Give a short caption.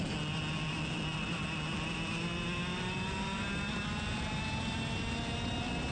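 IAME KA100 single-speed two-stroke kart engine heard onboard at racing speed. It climbs slowly in pitch along the straights and drops sharply each time the driver lifts and brakes for a corner, several times over.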